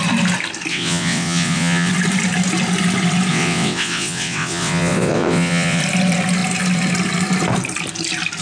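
Bathroom tap running steadily into a sink while a face is washed under it, then shut off abruptly at the end.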